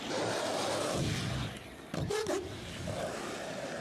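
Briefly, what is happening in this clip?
Skateboard wheels rolling over asphalt, a rough steady rumble.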